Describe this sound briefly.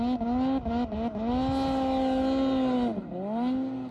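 Snowmobile engine revving hard.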